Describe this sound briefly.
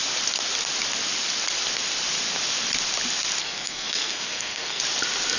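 Bacon cooking on a wire rack over a campfire: a faint steady sizzle with sharp pops and crackles scattered irregularly through it.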